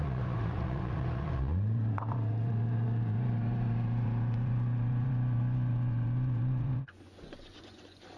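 Boat's outboard motor running at speed. About one and a half seconds in its pitch rises as it is throttled up, then holds steady before cutting off abruptly near the end.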